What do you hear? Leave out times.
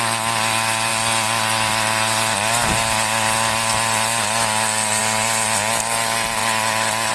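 Small petrol mini weeder's engine running steadily at high speed while its rotary tines dig through loose soil.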